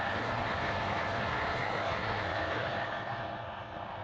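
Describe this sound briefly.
Two coupled ICE 3 high-speed electric trainsets passing at speed.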